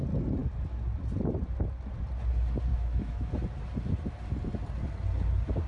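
Gusty wind buffeting the microphone, an irregular flutter and crackle over a steady low rumble, with a faint steady whine running through it.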